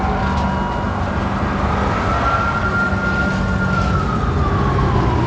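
A siren wails: one long tone climbs for about two seconds, holds, then slides slowly down to the end. It plays over the low, steady running of car engines.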